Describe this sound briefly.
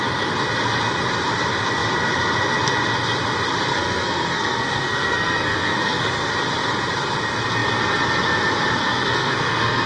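Steady jet-like roar of fire from a burning derailed tank car.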